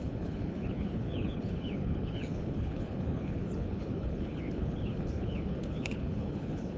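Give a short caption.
Steady low rushing outdoor noise with a small bird chirping again and again.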